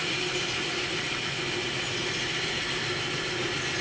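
Woodworking machine running steadily off-picture: an even hiss over a faint low hum.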